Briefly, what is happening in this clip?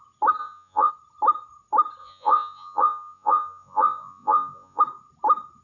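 White-breasted waterhen call used as a decoy lure.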